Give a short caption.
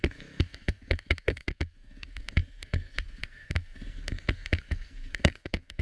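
Enduro motorcycle engine running over a rough trail.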